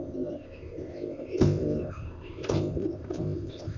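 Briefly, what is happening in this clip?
A flock of domestic pigeons cooing continuously in a loft, many low burbling coos overlapping. A few sharp knocks cut through.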